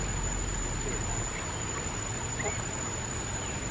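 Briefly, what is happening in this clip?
A few faint, short, rising chirps from a small flock of quail feeding on the ground, over a steady hiss and a constant high-pitched whine.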